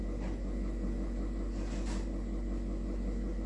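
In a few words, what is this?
hum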